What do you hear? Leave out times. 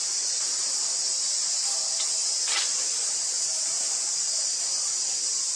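Steady high-pitched chorus of insects buzzing without a break.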